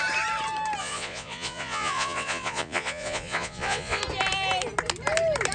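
Spectators cheering with high-pitched shouts, joined by scattered hand claps that thicken over the second half.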